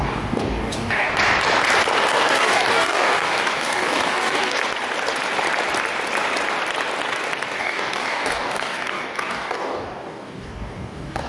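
Audience clapping: applause that starts about a second in, is loudest soon after, and dies away about nine seconds in.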